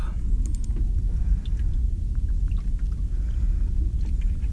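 Steady low rumble of wind buffeting the microphone, with a few faint light clicks.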